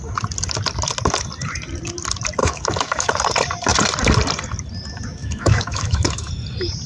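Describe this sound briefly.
Small live fish flapping and splashing in a shallow plastic tub of water as they are shaken out of a bamboo fish trap, giving irregular sharp wet slaps and sloshing.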